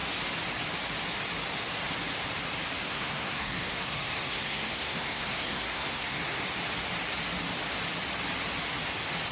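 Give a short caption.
Rain falling steadily: an even hiss with a scattering of slightly louder single drops.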